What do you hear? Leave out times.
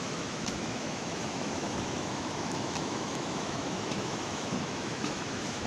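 Steady rushing outdoor noise, with a few faint light clicks.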